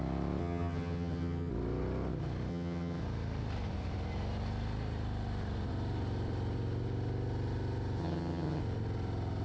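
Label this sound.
motorcycle engine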